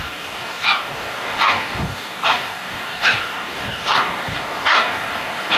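Norfolk & Western J-class 611, a 4-8-4 steam locomotive, working at slow speed: sharp exhaust chuffs, evenly spaced at a slow beat of about one every 0.8 seconds, eight in all.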